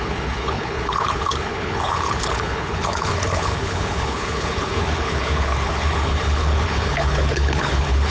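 Fuming nitric acid poured into a glass beaker onto cadmium metal, which fizzes as it reacts and starts to dissolve. There are scattered small clicks over a steady hiss, with a low hum underneath.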